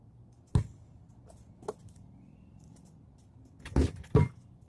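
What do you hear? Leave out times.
A series of sharp knocks and thuds at uneven intervals, about a dozen in all.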